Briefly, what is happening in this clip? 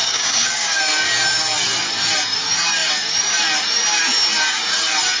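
Angle grinder grinding a knife blank cut from a brake disc, running continuously with a high whine that wavers as the disc bears on the metal.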